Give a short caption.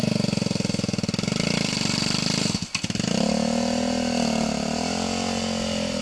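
Kart cross buggy's motorcycle engine running under throttle as it crawls over a wooden plank bridge.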